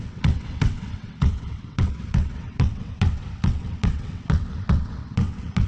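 A basketball dribbled low and fast on a gym court, about three even bounces a second, as she switches it from side to side in front of her feet (windscreen wiper dribbles).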